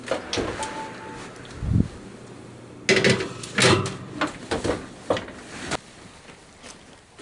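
Oven door swinging open, then a metal baking sheet clattering against the oven rack and being set down: a low thud, two sharp metallic clanks, then a few lighter knocks.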